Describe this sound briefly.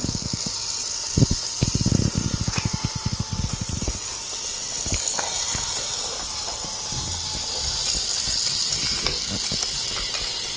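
Battery-powered toy locomotive pulling a wagon along wooden track: a small electric motor whirs steadily while the wheels click and rattle over the track.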